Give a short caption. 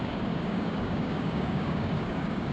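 Waterfall.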